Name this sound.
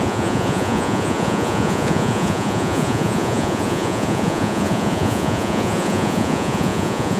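ambient noise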